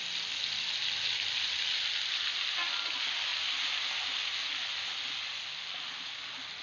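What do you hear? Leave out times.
Ground spice paste sizzling as it fries in hot oil in a wok, stirred with a metal spatula.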